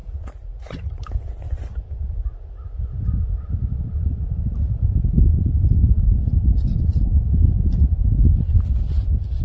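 Wind buffeting the microphone on open ice: a low, gusting rumble that grows louder from about two and a half seconds in, with a few short sharp clicks above it.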